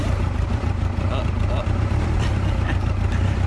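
Honda CBR600 sport bike's inline-four engine idling steadily, running again after the owner fixed it.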